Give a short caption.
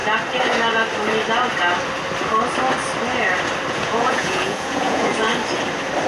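Kintetsu electric commuter train running along the track, heard from inside the leading car, with steady running noise and wheel-on-rail clatter; voices come and go over it.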